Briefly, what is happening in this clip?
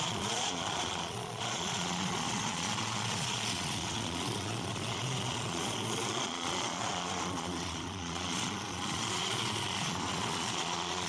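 Several demolition derby pickup trucks' engines revving at once, loud and continuous, their engine notes rising and falling over one another.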